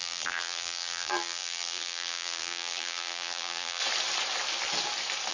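Ginger-garlic paste sizzling hard in hot ghee in an aluminium pot as it is stirred with a wooden spatula, with a couple of knocks against the pot in the first second and a half. The sizzle eases slowly as the paste begins to fry.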